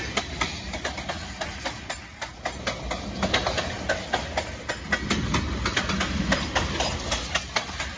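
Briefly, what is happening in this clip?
Freight train of loaded tank cars rolling past, wheels clicking rapidly and steadily over the rail joints. The sound is heaviest.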